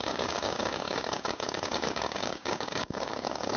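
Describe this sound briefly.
Ten 160-shot 12mm blue-tail roman candle barrages, a low-noise type, firing together: a dense, continuous rattle of small launch pops that merge into one steady noise.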